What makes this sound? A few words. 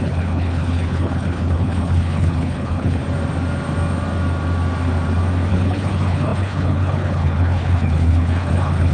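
excavator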